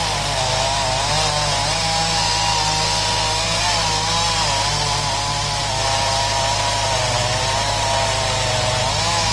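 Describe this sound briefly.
Gas chainsaw cutting into a large ash trunk.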